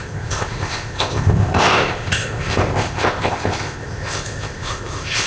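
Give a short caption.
Handling noise from unpacking a selfie stick: its long cardboard box and plastic wrap rustling and scraping, with scattered small clicks.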